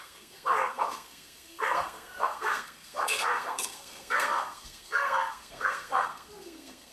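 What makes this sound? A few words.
animal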